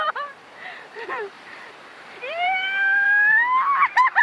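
Rafters yelping and whooping in excitement while riding whitewater rapids: a burst of short high shrieks, then one long rising whoop about two and a half seconds in, then more short shrieks near the end, over the rush of the rapids.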